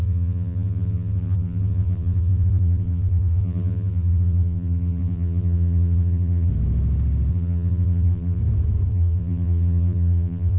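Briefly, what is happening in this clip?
Turbocharged 331 small-block Ford V8 of a Fox-body Mustang, heard from inside the cabin while the car is driven at low speed.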